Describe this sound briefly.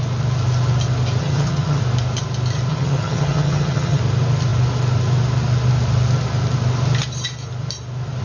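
Kuruma prawns sizzling on a hot steel teppanyaki griddle, with frequent clicks and scrapes of a metal spatula and knife against the plate. A steady low hum runs underneath.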